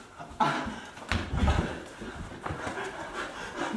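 Players panting and scuffling through a mini-hoop basketball scramble, with scattered knocks and a few low thuds about one to one and a half seconds in.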